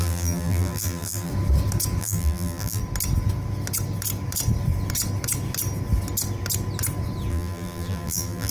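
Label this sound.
hacksaw blade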